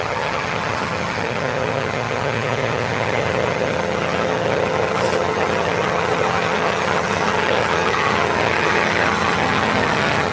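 Heavy Hover-Track truck's diesel engine running steadily under load as it hauls a sand-laden tipping trailer through soft sand, with a deep, even hum that grows louder as the truck comes close.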